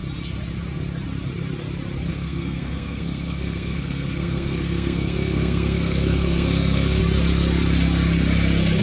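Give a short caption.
A motor vehicle's engine passing by.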